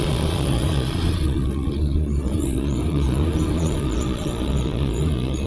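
Steady low outdoor rumble, with faint high chirps in the middle and a brief loud bump near the end.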